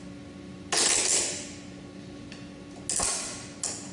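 Ratchet strap on a snowmobile ski rack being cranked tight over skis: sharp ratcheting clicks, a quick pair about a second in, then single clicks near the end.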